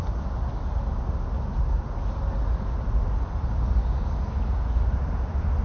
Rain, trains, clangy bells, autumn robin, ravens, stream from the Schöneberger Südgelände nature reserve, Berlin, Germany - Train thumps and crackles
Early morning just after sunrise. A cold and clear Sunday, slightly frosty. The atmosphere is still, the rain has stopped, wildlife is silent, the city very distant. Every two or three minutes the quiet is punctuated by powerful train moving fast. Some seem to leave a trail of harsh sharp crackling in their wake. I've not heard this sound before and don't know what it is - maybe electrical sparks on icy cables.